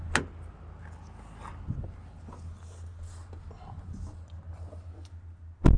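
A car's rear door is opened with a latch click, followed by rustling and shuffling as someone climbs onto the back seat. The door is then slammed shut with a loud thud near the end. A steady low hum from the running car lies underneath.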